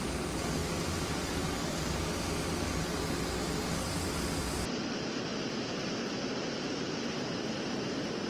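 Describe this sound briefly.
MSR PocketRocket 2 canister stove burner running at full flame under a kettle of water, a loud steady gas hiss.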